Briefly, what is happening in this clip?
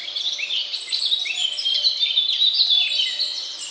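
Birdsong fading in from silence: several birds chirping and calling.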